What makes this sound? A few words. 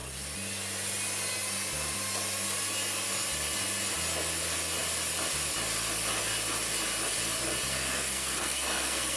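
hand mixer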